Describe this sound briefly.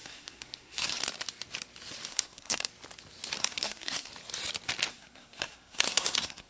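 Clear plastic zip-top bag crinkling as hands dig into the damp peat moss inside it, in irregular bursts.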